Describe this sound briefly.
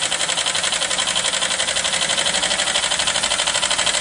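Small single-cylinder rotary valve model steam engine running on compressed air at very low pressure, puffing out exhaust air in a steady rhythm.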